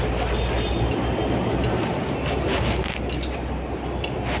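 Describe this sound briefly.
Steady low rumble and hum of running machinery.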